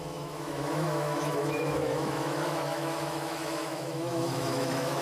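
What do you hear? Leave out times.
Quadcopter drone's motors and propellers buzzing in a steady multi-tone hum that wavers as the rotors change speed.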